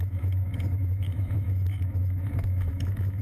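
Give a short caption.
Steady, loud low rumble of wind and road vibration picked up by a GoPro camera mounted on a bicycle's seat post while riding over wet pavement, with small knocks from bumps in the road.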